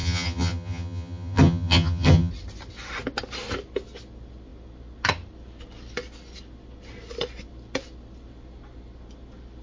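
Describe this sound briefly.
Plastic supplement tubs, their lids and a plastic scoop being handled at a stone countertop while powder is scooped into a plastic shaker bottle. The sound is a string of separate clicks, taps and knocks as lids come off and containers are set down on the counter.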